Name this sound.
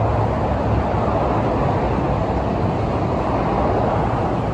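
traffic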